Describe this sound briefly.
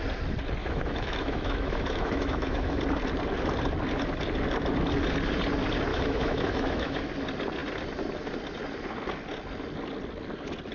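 Continuous rush of wind and tyre noise from a YT Decoy mountain bike riding a dirt trail, picked up by an action camera on a full-face helmet's chin.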